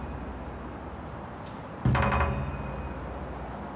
Sulphur point motorway walk underpass, Northcote Point, Auckland, New Zealand - Sulphur point motorway walk underpass
Recording made under the motorway en-route to Sulphur Beach Reserve
26 September 2019, 10:56